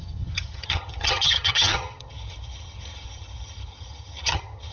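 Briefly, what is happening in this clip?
Knocks, clicks and rubbing from fitting the front wheel into a road bike's fork, as the wheel goes into the dropouts and the thru-axle is pushed through the hub and tightened.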